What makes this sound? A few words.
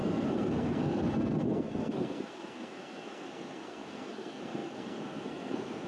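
vehicle engine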